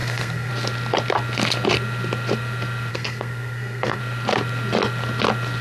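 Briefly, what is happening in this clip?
Fluffy shaving-cream slime being kneaded and stretched by hand, giving irregular sharp crackles and pops that come in short spells with gaps between them.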